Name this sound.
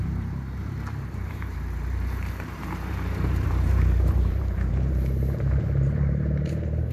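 vehicle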